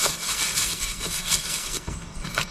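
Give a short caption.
Light clinks and clicks of eating utensils and plates.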